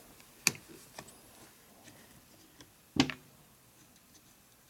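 A few light clicks and taps of small carburetor parts being handled on a workbench, the two clearest a little under half a second in and about two and a half seconds in.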